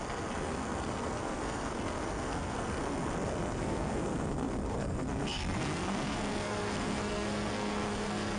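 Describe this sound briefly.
Wind rushing past a Multiplex Cularis electric glider's onboard camera as it glides with the motor off.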